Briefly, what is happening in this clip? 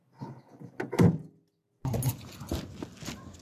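Camping gear and bags being loaded into the cargo area of a small 4x4, heard from inside the cabin: scattered rustles, knocks and thuds as items are pushed in and set down.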